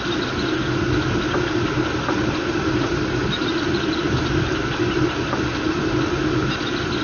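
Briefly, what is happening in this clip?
Voron V2.4 3D printer printing at speed: a steady whir of its cooling fans, with the stepper motors humming as the toolhead moves back and forth, and faint scattered ticks.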